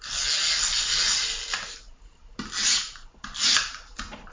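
Sheets of cardstock rubbing and sliding against each other and the cutting mat as glued panels are aligned and pressed together by hand: one long rub over the first couple of seconds, then a few short ones.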